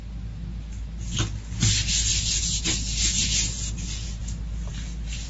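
Hands rubbing and pressing a cardstock photo mat flat onto scrapbook paper: a light tap, then a run of papery rubbing strokes starting about two seconds in that fade away.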